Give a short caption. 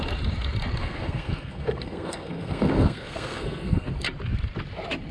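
Wind buffeting the microphone on a small boat at sea.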